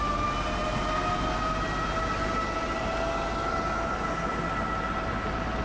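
Mercedes-Benz Vision AVTR concept car driving: a steady high whine of several tones over a loud rushing noise. It starts sharply just after the beginning and breaks off shortly before the end.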